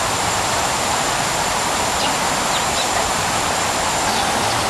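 Steady outdoor background noise with a thin, high steady tone that stops about four seconds in, and a few faint, short bird chirps.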